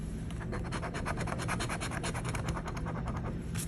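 A large metal coin scratching the coating off a scratch-off lottery ticket's bonus spot: quick, even back-and-forth strokes, about eight a second, for roughly three seconds.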